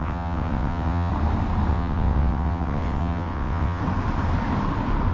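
Steady low rumble and hiss of city street noise, with no sharp events.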